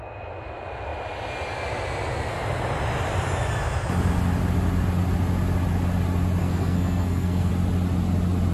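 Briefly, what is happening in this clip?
Light high-wing aircraft's engine and propeller heard from inside the cockpit in flight: a steady drone with a strong low hum and rushing noise.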